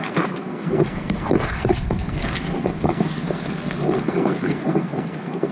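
Irregular rustles, knocks and splashy steps of someone pushing through bankside grass and ferns at the edge of a small stream, over a steady low rushing noise. The sharpest knock comes about one and a half seconds in.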